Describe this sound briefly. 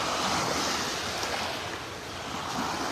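Small waves from a calm sea washing onto a sandy shore.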